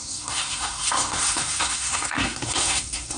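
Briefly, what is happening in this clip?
A square sheet of origami paper being folded, creased flat and unfolded by hand: faint rustling and crackling with scattered sharp crinkles.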